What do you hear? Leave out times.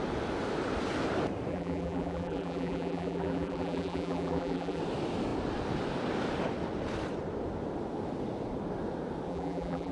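Ocean surf washing onto a sandy beach in a steady rush, with a few louder swells as waves break, and wind buffeting the microphone.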